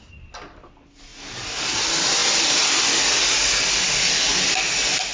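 Water spraying hard from a bidet sprayer hose: a steady hiss that starts about a second in. Two light clicks near the end.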